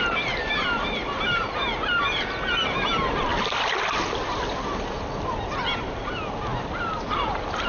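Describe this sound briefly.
A flock of gulls calling: a steady chatter of short cries.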